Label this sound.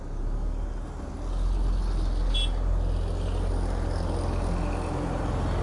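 road roller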